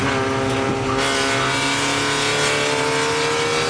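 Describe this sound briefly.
Race car engine heard from inside the cabin under hard acceleration on track.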